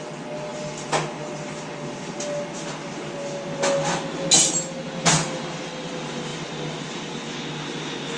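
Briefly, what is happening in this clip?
Steady roar of a jet aircraft passing over, its engine tone falling slowly in pitch, with scattered clicks and knocks of objects being handled.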